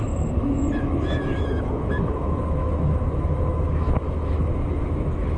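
Steady low motor rumble, with a few brief high squeaks about a half to one and a half seconds in.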